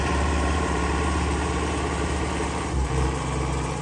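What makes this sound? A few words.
tractor engine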